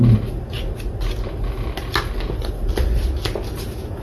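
Tarot cards being handled and shuffled: light papery clicks and rustles, with one sharper snap of card on card a little past halfway. A brief low hum comes right at the start.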